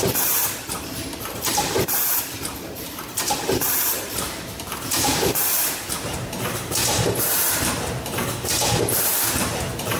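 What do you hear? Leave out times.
Automatic invisible-zipper gapping and bottom-stop setting machine cycling.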